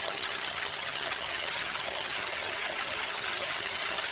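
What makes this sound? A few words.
stream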